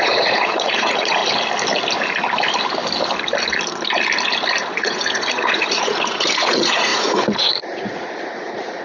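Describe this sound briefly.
Running water splashing steadily during a hair wash at a basin, as in a water-circulation head spa.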